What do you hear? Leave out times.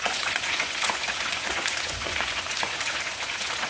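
Flour-battered chicken wings frying in shallow hot oil in a pan, golden-brown and close to done: a steady sizzle dotted with many small crackling pops.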